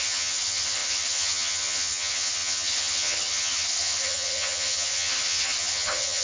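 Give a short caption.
Sausage links sizzling in a frying pan, a steady crackling hiss of fat frying.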